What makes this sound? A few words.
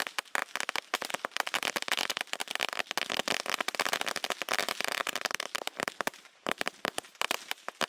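firecracker string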